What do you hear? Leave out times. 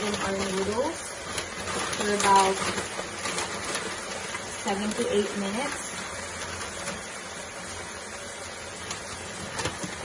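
Garlic, onion and sliced beef sizzling in sesame oil in a frying pan, with a wooden spatula knocking and scraping on the pan as it stirs.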